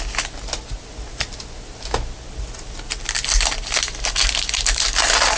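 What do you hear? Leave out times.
2016 Topps Gold Label baseball card packs being torn open by hand.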